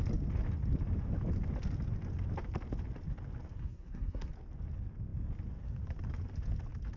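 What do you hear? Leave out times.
Wind rumbling over the camera microphone while a mountain bike rolls fast down a dry dirt trail, with tyre noise and sharp knocks and rattles from the bike as it goes over roots and bumps.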